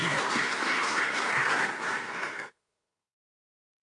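An audience applauding at the end of a lecture, the sound cutting off abruptly to silence a little under three seconds in.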